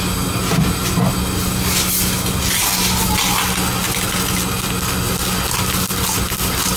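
Salt poured from a canister into a pot of water, a faint scattered pattering that starts about one and a half seconds in and runs on. Two soft knocks come about half a second in, over a steady low hum.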